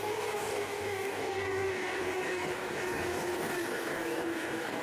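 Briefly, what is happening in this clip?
Seibu 2000 series electric train running past at close range: wheels rumbling on the rails under a whine from the drive that falls slowly and steadily in pitch.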